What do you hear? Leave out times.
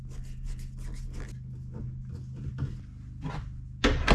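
Knocks, bumps and clicks of an interior door being set into its framed opening.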